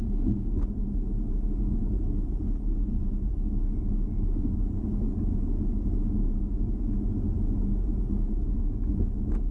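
Steady low rumble of a car's road and engine noise heard from inside the cabin while driving slowly, with a couple of faint ticks about half a second in and near the end.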